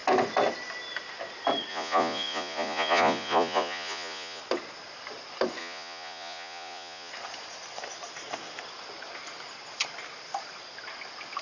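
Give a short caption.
Steady high-pitched insect drone.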